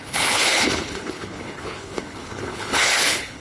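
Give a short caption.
Handling noises from unpacking a cardboard box with a utility knife and pulling out a folded Intex vinyl inflatable.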